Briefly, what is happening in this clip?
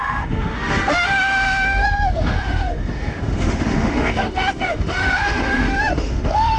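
Roller coaster riders screaming in a series of long held yells, over a steady low roar of wind rushing across the microphone as the train runs the track.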